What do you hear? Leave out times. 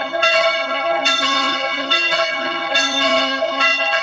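Several swinging church bells ringing together in a full peal, heard close up inside the bell chamber: clapper strikes follow one another in a quick, uneven rhythm over the steady ringing tones of the bells.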